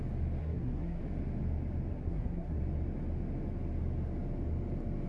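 Steady low engine drone inside a bus cabin, the bus standing with its engine idling.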